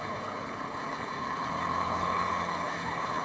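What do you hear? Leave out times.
Yamaha Grizzly 550 ATV's single-cylinder four-stroke engine running under way, heard from the machine itself.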